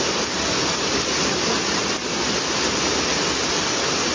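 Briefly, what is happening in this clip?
Loud, steady rush of fast, forceful water in a rocky hill stream.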